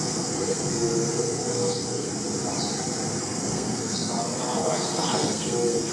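Steady high-pitched insect chorus of the forest, a continuous shrill hiss, with several short high notes sliding downward scattered through it.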